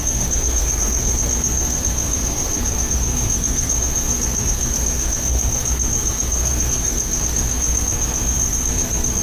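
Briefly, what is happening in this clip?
A cricket's steady high-pitched trill, unbroken, over a low steady hum.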